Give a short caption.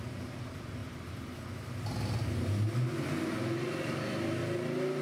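392-cubic-inch Gen III Hemi stroker V8 running on an engine dyno: idling smoothly.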